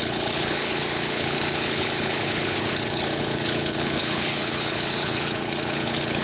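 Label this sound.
spray gun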